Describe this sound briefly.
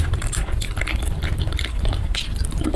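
Close-miked chewing and biting of sweet-spicy braised chicken feet.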